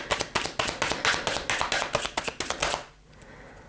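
A deck of oracle cards being shuffled by hand: a rapid run of sharp clicks from the card edges that stops about three seconds in.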